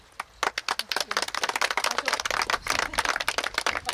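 A small group applauding: scattered hand claps that thicken into steady clapping about half a second in.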